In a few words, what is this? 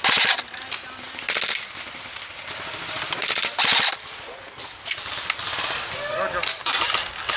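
airsoft gun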